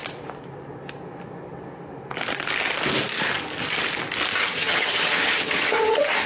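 Crinkly plastic cat toy being crumpled and handled, a loud crackling rustle that starts about two seconds in after a quiet stretch. A few short stepped tones sound near the end.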